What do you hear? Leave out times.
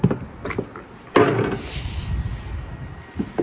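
Electric-car charging plug being handled and pushed into a VW ID.4's charge port: a series of sharp plastic clicks and knocks.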